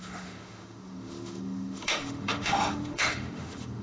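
Sharp metal clinks of a box-end wrench being worked on the ride height adjuster's bolt at the lower control arm, three of them between about one and a half and three seconds in, over a steady low hum.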